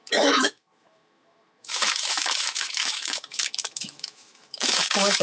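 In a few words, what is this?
cough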